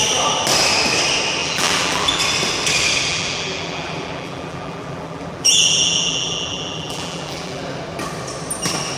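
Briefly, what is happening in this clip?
Badminton rally in a large, echoing sports hall: many sharp racket strikes on the shuttlecock, irregularly spaced, with short high squeaks of shoes on the court mat.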